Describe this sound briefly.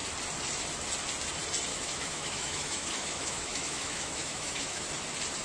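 Steady rain with an even hiss.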